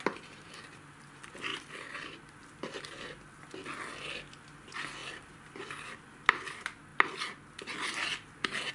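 A spoon scraping thick cake batter out of a wooden bowl into a metal loaf pan: repeated soft scrapes, with a few sharp clicks of the utensil against the bowl.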